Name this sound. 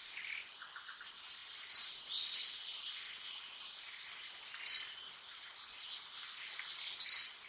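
bird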